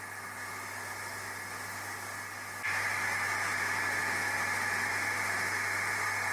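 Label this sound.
motor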